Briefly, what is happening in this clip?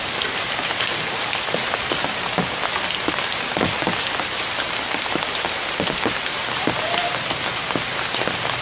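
Steady pattering and splashing of water on the surface of a pond, a dense patter with many small sharp ticks and splashes.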